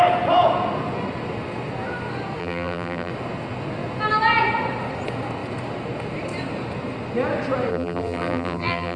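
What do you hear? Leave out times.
Mostly speech: a few short spoken phrases with pauses between them, over the steady background sound of a large gym.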